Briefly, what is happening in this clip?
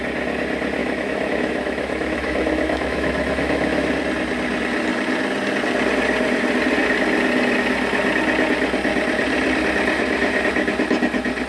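Metal lathe running with an end mill in its chuck, milling a small metal workpiece clamped in the tool post with light cuts.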